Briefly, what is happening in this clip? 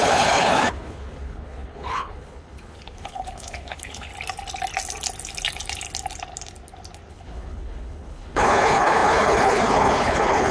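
A handheld heating torch blows with a steady, loud rushing hiss, in two long stretches, as it heats a small steel piece. Scattered clicks and light metal knocks come before and between the stretches.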